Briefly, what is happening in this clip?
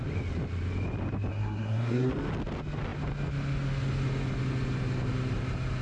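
Motorcycle engines on the move, led by the onboard Kawasaki Z900's inline-four running under way.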